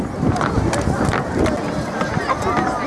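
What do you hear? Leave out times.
Distant, indistinct voices of players and onlookers calling out across an open playing field.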